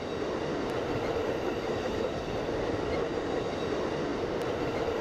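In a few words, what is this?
train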